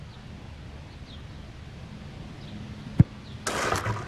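Open-air background on a grass field with faint bird chirps, broken a little past three seconds by one sharp thump. A loud rushing noise starts just before the end.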